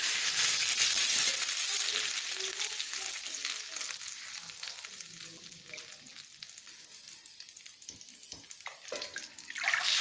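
Water poured into hot ghee and cumin seeds in an aluminium kadai, sizzling loudly as it hits the fat, the hiss dying away over several seconds as the water takes up the heat. About nine and a half seconds in, a second pour of water sets off another short burst of sizzling.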